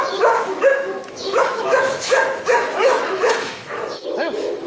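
Tibetan mastiffs barking over and over, short barks coming about two a second.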